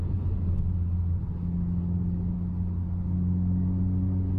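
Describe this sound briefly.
Car driving: steady low engine and road rumble.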